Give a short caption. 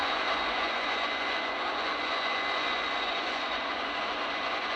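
Airliner engines running at an airport.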